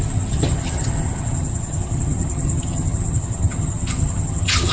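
Light clicks and scrapes of an aluminium clamp plate being handled and set onto its bracket by gloved hands, with a sharper double knock near the end. Crickets trill steadily behind it, over a low hum.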